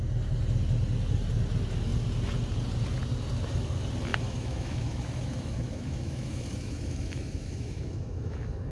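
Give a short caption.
Pickup truck driving, a steady low rumble of engine and road noise.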